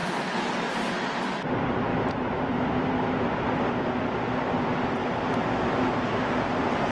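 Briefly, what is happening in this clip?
Rubber-tyred Montreal Metro train pulling out of the station: steady running noise with a faint motor tone.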